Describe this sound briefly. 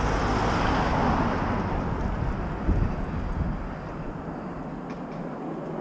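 Traffic noise from a road vehicle passing by.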